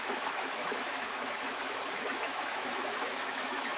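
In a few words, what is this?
stream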